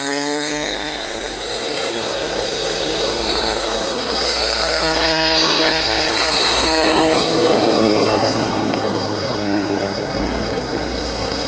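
AP .15 nitro glow engine of a radio-controlled model plane, a small steady buzz at low throttle through a landing approach. It grows louder as the plane passes close about five and a half seconds in, then dips in pitch and runs on as the plane touches down and rolls to a stop on grass.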